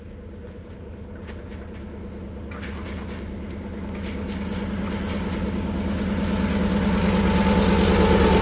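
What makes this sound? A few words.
freight train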